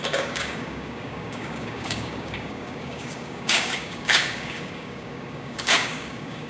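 Packing tape being pulled and torn off the end of a cardboard shipping tube: a series of short tearing sounds, the loudest three about three and a half, four and five and a half seconds in.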